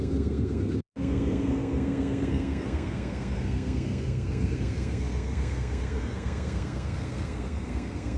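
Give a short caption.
Diesel-hauled passenger train pulling out of the station: a heavy low rumble with a steady hum that slowly fades as it moves away.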